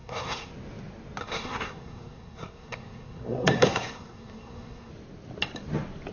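A spoon scraping and clinking against a glass bowl in about four short bursts while scooping out canned fruit and whipped cream; the loudest scrape comes about three and a half seconds in.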